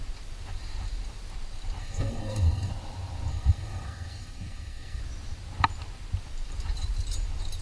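Low rumble of movement and handling on a head-mounted camera's microphone, with a short voice-like call about two seconds in and one sharp click about five and a half seconds in.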